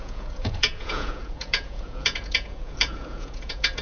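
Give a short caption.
Ratchet wrench clicking in short, irregular runs of sharp metallic clicks, tightening the gearbox filler plug back in after refilling.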